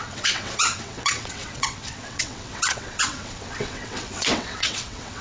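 Squeaky plush dog toy squeaked again and again as a German Shepherd chews it in its mouth: about ten short, sharp squeaks at an uneven pace, stopping a second or so before the end.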